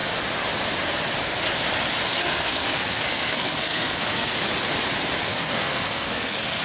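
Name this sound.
ocean waves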